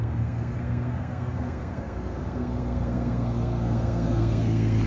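Isuzu light truck's engine running as it drives past on the road, growing louder toward the end as it draws level, over steady traffic noise.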